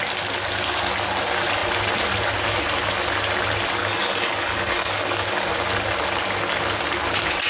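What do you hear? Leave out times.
Potato patties shallow-frying in medium-hot oil in a pan: a steady, even sizzle with fine crackling.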